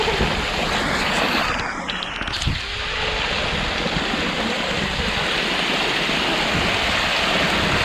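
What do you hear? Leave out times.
Spring water gushing from a cluster of outlet pipes and splashing steadily into a concrete basin.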